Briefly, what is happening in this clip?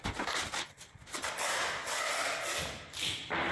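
Workshop handling noise at a workbench: a run of knocks, clatters and short scuffs.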